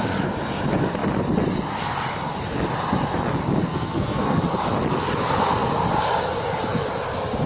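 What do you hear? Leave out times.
Boeing 737-700's CFM56-7B turbofan engines running at taxi power: a steady high whine over a continuous rumble.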